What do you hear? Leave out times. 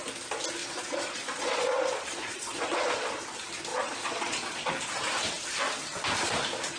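Water running and splashing down through a collapsed kitchen ceiling from a burst pipe, with many sharp drips and splats.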